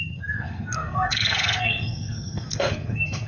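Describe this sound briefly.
Female prenjak, a small Indonesian warbler, giving its 'ngetir' call.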